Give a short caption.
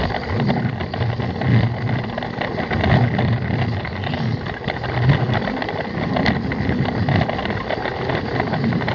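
Plarail toy train's electric motor and gearbox whirring steadily with a high whine as it runs along plastic track, wheels rattling, with occasional sharp clicks.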